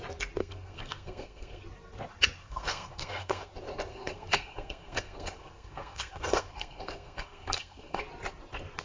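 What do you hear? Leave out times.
Close-up eating by hand: fingers squishing and mixing rice with curry on a plate, with wet chewing and lip smacks as a steady run of small irregular clicks.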